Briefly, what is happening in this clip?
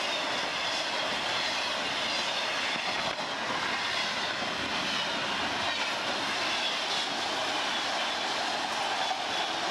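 Florida East Coast Railway freight train's cars rolling past: a steady rush of steel wheels on rail, with a wavering high squeal over it.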